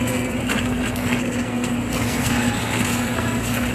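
Minibus engine running and road noise heard from inside the cabin while driving, a steady low hum with a few light clicks and rattles.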